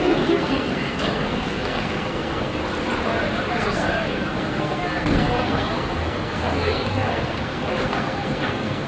Soundscapes > Urban
Cardiff - Womanby St 01
cardiff, citycentre, fieldrecording